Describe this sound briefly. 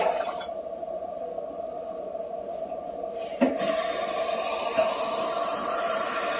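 Water running from a kitchen tap to fill a measuring cup.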